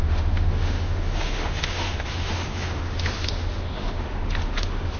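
A person chewing a mouthful of crisp lettuce salad, with scattered soft crunches, over a steady low hum.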